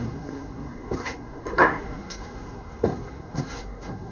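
Light knocks and clicks of objects being handled, a few scattered over several seconds. About one and a half seconds in there is a short voiced sound.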